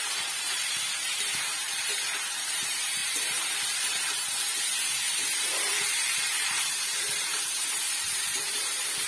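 Split lentils and vegetables sizzling as they fry in oil in a steel kadai while being stirred with a metal spatula, a steady hiss.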